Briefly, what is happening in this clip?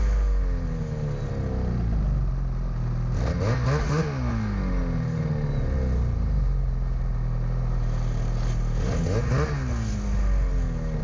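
Ski-Doo Summit 850 E-TEC two-stroke snowmobile engine revving hard in repeated surges and dropping back between them, working under load in deep powder. Heard close up from the sled itself.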